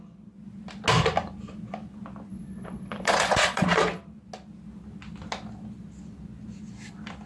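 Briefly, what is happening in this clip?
Toy foam-dart blaster being fired: three sharp snaps spread out, with three longer bursts of plastic rattling and clatter in between, over a faint steady low hum.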